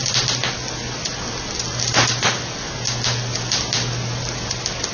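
Vinyl LP surface noise from a Sanyo P33 turntable's stylus in the blank groove between tracks. It is scattered clicks and pops over a faint, steady low hum.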